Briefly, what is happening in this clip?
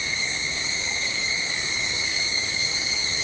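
Night insects, crickets or similar, chirring in a continuous high-pitched trill that never pauses.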